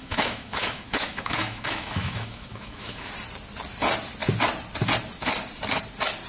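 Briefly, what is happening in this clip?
Fine sandpaper pulled along the rim of a fabric-covered melamine plate, cutting off the excess fabric at the edge.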